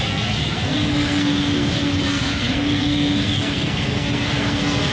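Traffic ambience with vehicle engines running steadily, and a held steady tone starting about a second in.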